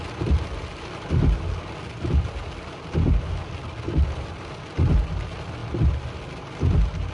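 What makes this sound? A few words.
windshield wipers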